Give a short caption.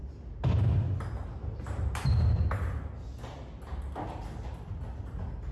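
Table tennis rallies: the ball clicking off the rackets and the table in quick runs of short, sharp hits.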